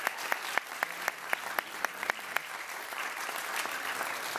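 Audience applauding, with one pair of hands clapping close by at about four claps a second for the first couple of seconds. The applause grows fuller and louder near the end.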